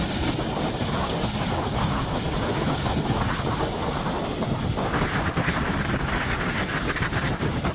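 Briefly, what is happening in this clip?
Tandem-rotor CH-47 Chinook helicopters running on the ground and hovering: a steady, loud wash of rotor beat and turbine engine noise.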